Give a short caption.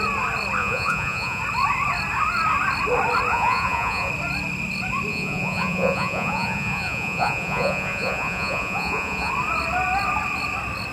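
A chorus of coyotes yipping and howling, many short rising and falling calls overlapping, over a steady cricket trill and a low hum of distant highway traffic.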